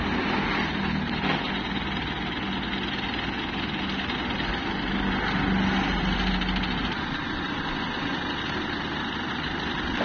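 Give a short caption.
Mobile crane's diesel engine running steadily while a heavy tank is lowered.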